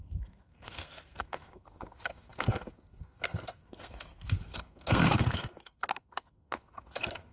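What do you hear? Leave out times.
Makita DCS520 two-stroke chainsaw being pull-started: a run of irregular pulls and short loud bursts.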